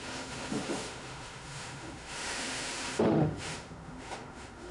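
Metal tree stand being loaded into a pickup truck's bed: a small knock, a scrape as it slides, then a heavy thud a little over three seconds in as it is set down.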